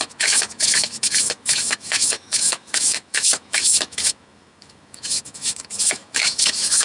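Tarot cards being shuffled by hand: a quick run of short card slaps and rustles, about three a second, pausing briefly about four and a half seconds in before starting again.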